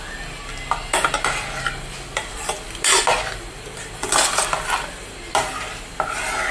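Metal ladle stirring cooked moong dal in a pressure cooker pot, scraping and knocking against the pot's metal sides in irregular clinks. The sharpest knock comes about three seconds in.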